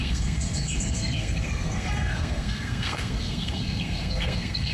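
Small birds chirping: many short, high, falling calls repeating quickly, over a steady low rumble. One sharp click about three seconds in.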